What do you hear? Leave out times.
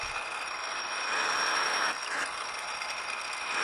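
Metal lathe running as it turns down a steel-chip-strewn workpiece toward a 1-inch diameter.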